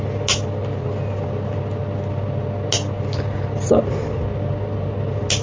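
Scissors snipping through orchid roots, cutting away the bad ones: three sharp snips about two and a half seconds apart.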